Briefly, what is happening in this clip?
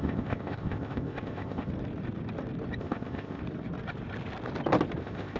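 Steady rush of wind and water aboard a sailing ketch under way, with irregular knocks and clicks from the deck gear and rigging.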